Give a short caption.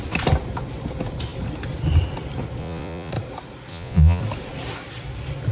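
Scattered light clicks and knocks from handling.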